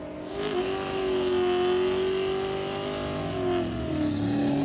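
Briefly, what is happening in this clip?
Drag cars' engines on a drag strip. A Nissan GT-R runs hard and fades as it pulls away.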